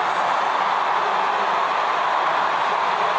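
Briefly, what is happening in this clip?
Steady murmur of a large stadium crowd, without cheering or announcements.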